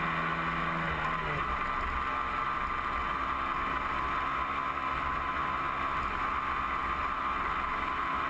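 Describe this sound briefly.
Motorcycle engine running steadily at highway speed, heard close from a camera on the bike, with constant wind rumble.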